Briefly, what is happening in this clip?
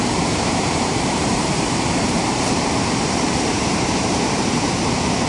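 Whitewater river rapids rushing steadily over rocks.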